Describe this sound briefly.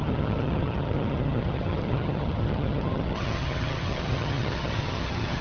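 Rushing water of a mountain waterfall and river: a loud, steady, even rush whose tone shifts abruptly a few times.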